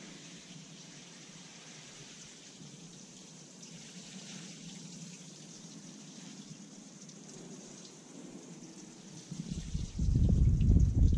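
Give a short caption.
Water pouring from a plastic watering can onto a bed of dry peat, a steady hissing trickle and splash as the peat is soaked before sowing.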